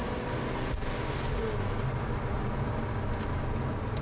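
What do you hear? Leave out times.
Porsche 911 Carrera 4S (997.2) 3.8-litre flat-six with sport exhaust, heard from inside the cabin over steady road noise. Its pitch rises in several pulls through the gears.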